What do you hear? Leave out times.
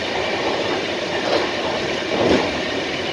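Steady rolling noise of an Intercity passenger train running at speed, heard from inside its last carriage.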